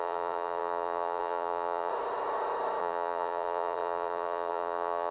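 Turnigy G-25 870KV brushless electric motor spinning a Master Airscrew 10x7 propeller at a steady low throttle of about 10%, a constant whir with a steady hum running under it.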